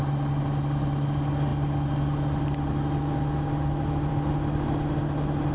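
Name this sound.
aircraft engine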